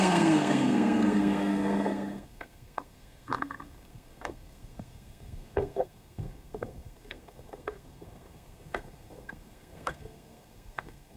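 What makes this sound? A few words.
blender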